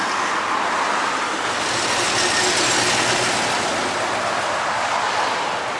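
Heavy dump truck driving past: engine and tyre noise swells to its loudest about halfway through, then fades.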